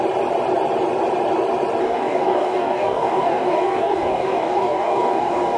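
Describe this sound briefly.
Metal kitchen tongs clicking now and then against a stainless steel bowl, colander and plate as raw chicken wings are lifted out, over a steady hum with a thin steady tone in it.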